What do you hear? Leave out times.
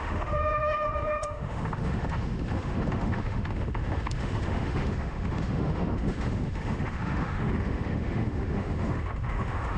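Wind buffeting the action camera's microphone and the mountain bike rattling over rough dirt singletrack at speed, a dense low rushing noise.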